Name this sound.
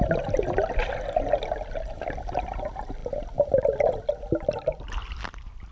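underwater water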